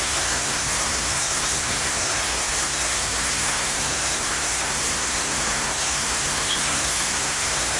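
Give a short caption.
Small waterfall pouring over a stone-block wall into a pond: a steady, even rush of falling water.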